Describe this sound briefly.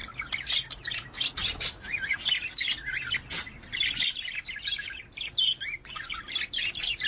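Budgerigars chattering and warbling, a dense unbroken stream of short chirps and squawks.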